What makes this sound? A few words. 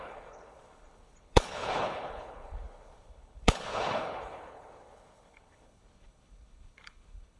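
pistol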